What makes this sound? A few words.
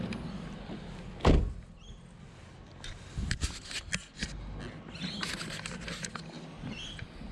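vehicle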